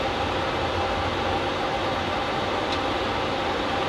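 Steady background noise in an Airbus A350 cockpit: an even hiss of ventilation and aircraft noise with faint steady hums, and one brief tick about three seconds in.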